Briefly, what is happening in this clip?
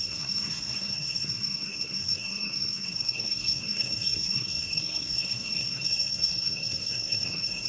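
Insects droning steadily in the trees, one unbroken high-pitched whine.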